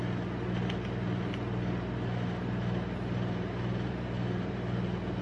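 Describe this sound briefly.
Steady low mechanical hum of an ice-roll machine's cold plate running.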